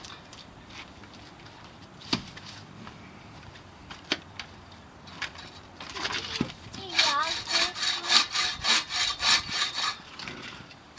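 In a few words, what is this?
buck saw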